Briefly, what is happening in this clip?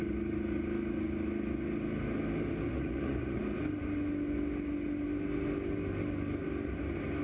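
Jet boat engine running steadily at speed, with wind and water rushing past.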